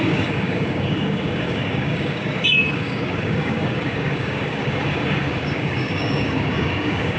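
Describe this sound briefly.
Busy street ambience.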